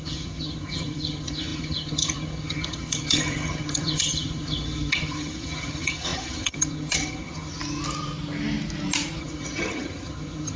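Sharp plastic clicks from a white AirPods charging case being handled, its hinged magnetic lid snapping open and shut, about eight clicks spaced unevenly with a quick run of lighter ticks a little past the middle. A faint steady hum sits underneath.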